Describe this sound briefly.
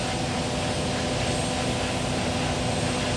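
Steady engine drone: several held tones over a low rumble, unchanging throughout.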